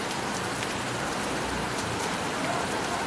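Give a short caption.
Heavy rain pouring steadily, an even, unbroken hiss of a tropical downpour.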